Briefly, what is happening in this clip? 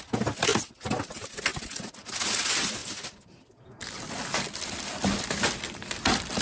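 Plastic packaging crinkling and rustling as it is handled in a cardboard box, in irregular sharp crackles.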